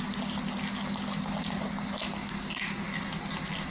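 Pet monkeys biting and chewing raw green beans: faint, scattered crisp crunches with a couple of sharper snaps a little past the middle, over a low steady hum.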